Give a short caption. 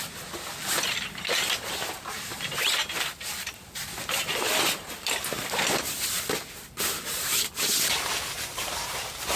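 Folding camp cot being set up: irregular clicks, knocks and scrapes from its metal frame and legs.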